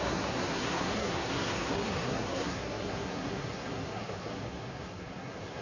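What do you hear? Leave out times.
Ocean surf.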